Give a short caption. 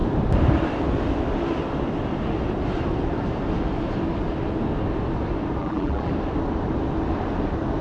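Steady rumble of trains and road traffic below a rooftop, with wind noise on the microphone.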